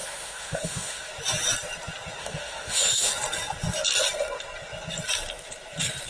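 Water sounds picked up by an action camera in its waterproof housing underwater: irregular bursts of splashing and bubbling, roughly once a second, over a faint low rumble.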